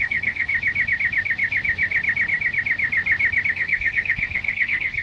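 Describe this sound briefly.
European greenfinch (flurya) singing one long, fast, even trill that runs on unbroken for nearly half a minute.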